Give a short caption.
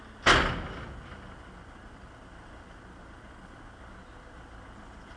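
Steady hum of a vehicle engine idling.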